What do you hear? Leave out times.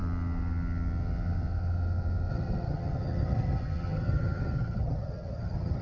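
Onboard sound of a 150 cc single-cylinder sport motorcycle engine under way, its revs stepping and gliding up and down with throttle and gear changes, over a steady low wind rumble on the microphone.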